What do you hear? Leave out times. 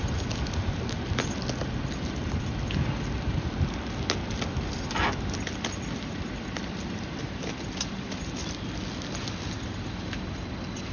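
Plastic wrapping and paper packing crinkling and tearing in many short, irregular crackles as a cardboard box is cut open with a utility knife, over a low steady rumble.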